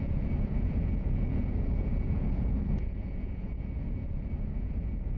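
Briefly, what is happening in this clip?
Cabin noise of an N700 series Shinkansen train running.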